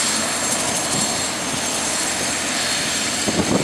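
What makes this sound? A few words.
light aircraft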